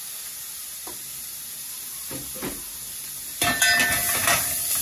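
Beef stew hissing faintly in a pot on the burner, then from about three and a half seconds in a metal spoon stirring and clinking against the pot, the strikes ringing briefly.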